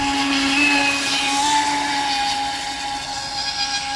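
Radio-controlled speedboat running flat out across the water, its motor giving a steady high-pitched whine that wavers slightly in pitch. It is loudest as the boat passes close and eases off as it runs away.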